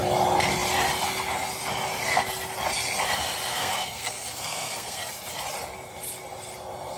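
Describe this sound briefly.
Rubbing and scraping on metal inside a cylinder bore of a Ford 302 block.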